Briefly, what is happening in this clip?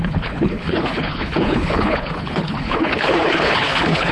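Water slapping against a kayak hull, with wind rumbling on the microphone and scattered knocks and clicks of fishing gear on the boat.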